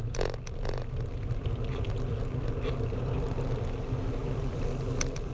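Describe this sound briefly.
Steady low rumble of a moving bicycle's ride picked up by a GoPro on a rigid seat mount: wind on the microphone and road vibration from tyres on asphalt.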